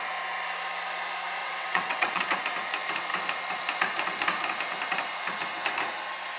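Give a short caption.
Heat gun blowing with a steady rush of air and a low motor hum.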